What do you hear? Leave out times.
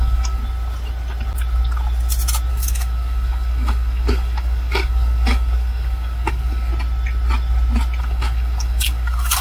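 Close-miked chewing of a macaron, with soft crunches of the crisp shell throughout and a few sharper crisp bites.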